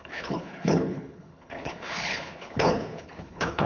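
Canvas tool roll being untied and unrolled on a painted metal floor: cloth rubbing and sliding, with a longer scrape about halfway through, and the steel tools inside knocking against each other and the floor.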